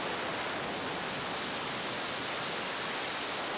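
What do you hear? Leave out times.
Steady roar of freefall airflow buffeting the camera's microphone, an even rushing noise with no break.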